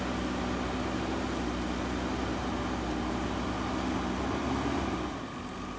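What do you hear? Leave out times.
JCB backhoe loader's diesel engine working under load as the front loader bucket pushes earth.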